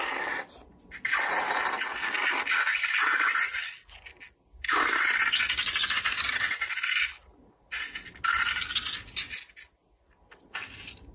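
Slime squeezed out through the neck of a latex balloon onto a plate: hissing, crackling spurts of slime and air in about four bursts of one to three seconds, with short pauses between. The spurts thin out near the end.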